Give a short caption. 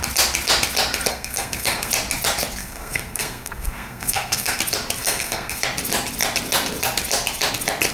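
A deck of tarot cards being shuffled by hand: a faint, quick run of irregular card clicks and snaps, broken by a few short pauses.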